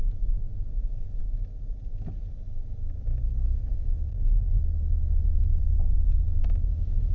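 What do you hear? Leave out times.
Low, steady rumble of a car's cabin while driving slowly.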